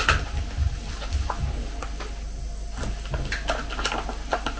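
Plastic food pouch being pulled open by hand: scattered crinkles and small clicks of the packaging.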